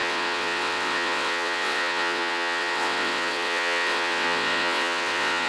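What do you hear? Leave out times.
Vintage Hoover Convertible Model 70 upright vacuum cleaner running steadily as it is pushed over carpet: an even motor rush with a steady high whine.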